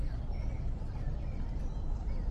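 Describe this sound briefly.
Several wild birds chirping and singing in short, scattered phrases over a steady low background rush.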